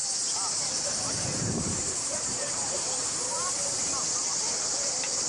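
A chorus of cicadas buzzing shrilly in the trees, dense and unbroken.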